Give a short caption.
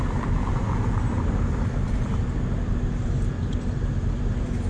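City street traffic at an intersection: cars passing.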